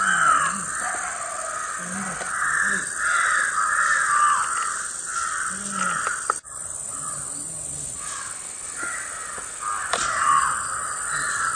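Repeated harsh bird calls, faint and continuing throughout, with a sudden brief dropout about six and a half seconds in.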